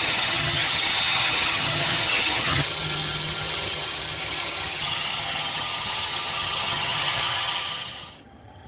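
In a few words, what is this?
belt grinder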